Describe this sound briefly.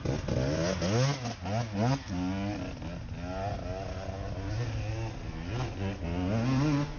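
Dirt bike engine revving under load on a steep hill climb, its pitch rising and falling over and over as the throttle is worked.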